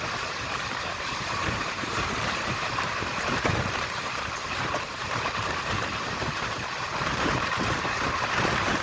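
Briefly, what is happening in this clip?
Steady running noise of a moving vehicle.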